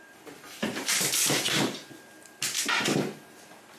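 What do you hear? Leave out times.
A cat chasing and batting a small toy ball across a hard floor: four bursts of scrabbling paws, taps and knocks.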